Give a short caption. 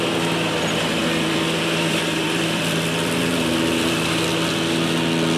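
Scag Cheetah zero-turn mower running steadily, its engine and spinning cutting deck working as it drives through a dense clump of tall, thick weeds.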